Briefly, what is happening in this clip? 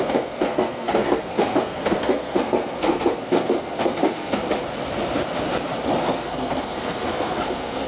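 A Class 071 GM diesel-electric locomotive approaches with a steady low engine drone and a high whine.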